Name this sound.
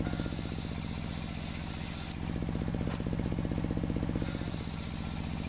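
circular saw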